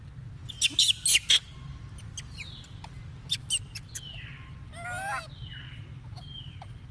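Golden snub-nosed monkeys squeaking and chirping: a quick run of sharp high chirps about half a second in, more a couple of seconds later, and a wavering, falling call about four and a half seconds in, with short falling squeaks between.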